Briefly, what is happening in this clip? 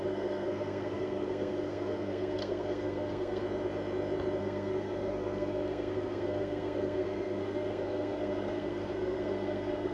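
A steady electrical hum that holds at a constant level, with a few faint ticks.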